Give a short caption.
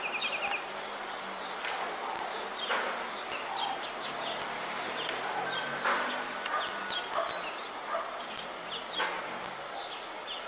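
Scattered short animal calls over a steady outdoor hiss.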